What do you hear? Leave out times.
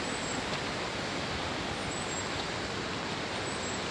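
Steady, even rush of a muddy river in flood.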